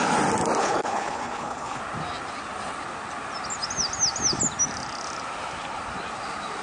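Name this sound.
recumbent trike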